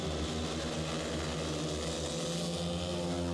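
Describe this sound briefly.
Several speedway bikes' 500cc single-cylinder methanol engines racing together around the track, their pitch rising and falling as the riders come off and back on the throttle through the bends.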